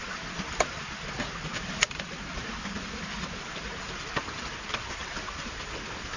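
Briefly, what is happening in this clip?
Steady outdoor rushing noise.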